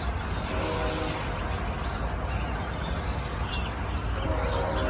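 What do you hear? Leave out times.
Distant train rumbling steadily.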